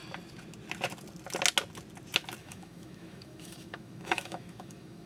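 Foil-lined coffee bean bag crinkling and crackling in scattered sharp bursts as it is pulled open and handled.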